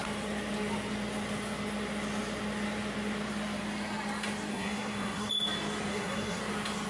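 KitchenAid refrigerator running with a steady hum, a constant low tone under a noisy wash. A short sharp click a little under five and a half seconds in.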